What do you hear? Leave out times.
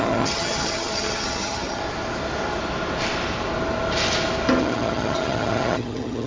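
Sanding machines grinding carbon-fibre fishing rod blanks: a steady machine hum with repeated rasping hiss each time a blank is drawn through.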